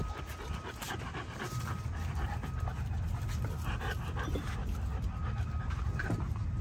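American bully puppy panting steadily, with a few light clicks.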